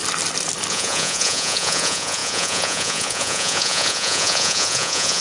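Cornflake-coated potato wedges deep-frying in hot oil: a steady frying hiss with fine crackling throughout.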